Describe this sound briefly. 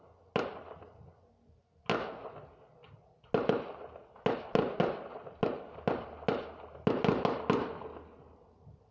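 Fireworks display.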